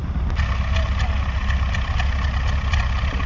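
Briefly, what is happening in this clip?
Antique farm tractor engine running steadily as it pulls a weight sled down a dirt pulling track.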